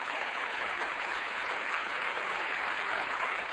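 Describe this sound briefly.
Audience applauding.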